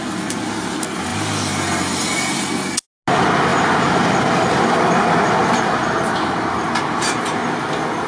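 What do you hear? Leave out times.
Charcoal forge under forced air, with a steady rushing blower noise.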